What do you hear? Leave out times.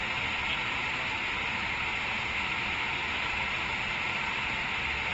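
Steady muffled background noise, a low rumble with a hiss above it, with no distinct events.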